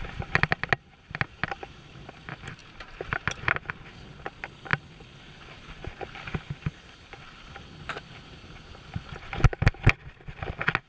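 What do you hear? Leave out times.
Mountain bike riding downhill over a dirt and rock trail: tyres rolling over dirt and stones, with frequent sharp knocks and rattles from the bike over bumps.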